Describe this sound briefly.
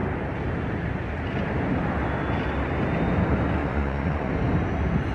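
Distant NYSW diesel locomotives with their engines running.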